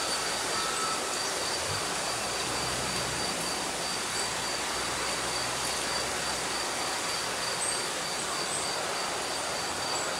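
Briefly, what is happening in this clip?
An insect chirping in a steady, even run of high-pitched pulses over a constant outdoor background hiss.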